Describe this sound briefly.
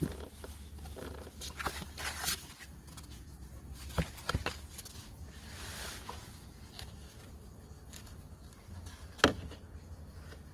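Plastic interior side trim panel of a 2016 Mercedes-Benz S550 being handled and worked into place.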